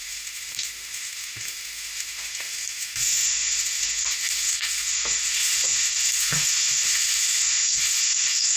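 Flour-dredged chicken pieces shallow-frying in a little olive oil in a pan. A steady sizzle grows louder about two and a half seconds in, with scattered small pops and crackles.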